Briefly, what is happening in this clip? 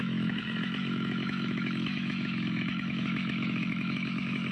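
Stihl MS 881 two-stroke chainsaw running.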